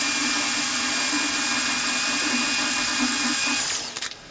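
CNC vertical mill spindle running with the engraving cutter lifted clear of the wax, a steady hiss over a faint hum. It fades away about four seconds in.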